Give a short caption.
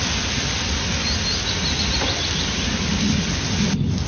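Spiced masala frying and sizzling in oil in a pan as it is stirred with a spatula: a steady hiss.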